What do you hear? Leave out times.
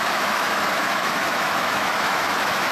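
A few faint ticks of a 2016 Land Rover LR4's turn-signal indicator in the quiet cabin.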